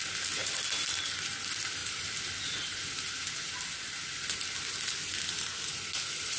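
Oil sizzling in a frying pan as small carrot and onion patties shallow-fry over low heat: a steady hiss with scattered sharp crackles and pops.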